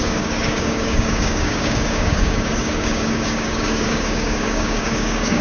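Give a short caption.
Hydraulic cardboard baler running: a steady mechanical hum and hiss from its motor and hydraulic pump, with a few faint knocks.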